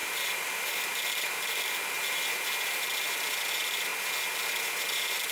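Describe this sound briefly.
Wooden intarsia piece being sanded on a spinning drum sander: a continuous rasp of wood against the abrasive sleeve over the running motor.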